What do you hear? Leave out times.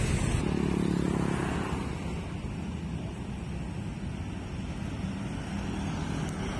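Road traffic on a town street, cars and motorcycles going by, swelling and fading several times over a steady rumble.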